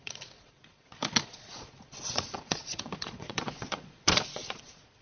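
Paper pages of a lined notebook being turned by hand: a run of rustles and crisp flicks, ending in one sharp page snap about four seconds in.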